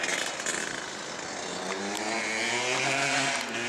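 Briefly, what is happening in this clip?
Dirt bike engine revving up.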